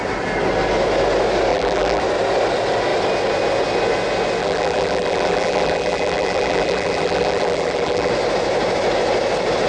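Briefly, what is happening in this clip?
Class 57 locomotive's EMD two-stroke diesel engine starting up. A whine rises and settles into a steady drone.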